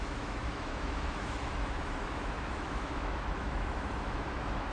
Düsseltal, Düsseldorf, Deutschland - Düsseldorf, ice stadium, empty hall
Inside the old Ice Stadium of Duesseldorf. The hall is empty and you hear the sound of the the street traffic from the nearby street and water streams as some workers clean the walk ways with a hose pipe.
This recording is part of the exhibition project - sonic states
soundmap nrw -topographic field recordings, social ambiences and art places
Düsseldorf, Germany, 11 December 2012